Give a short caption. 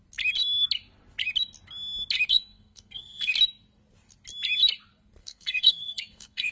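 A caged prenjak kepala merah (red-headed prenjak) calling over and over in a loud, noisy run of sharp, hooked notes.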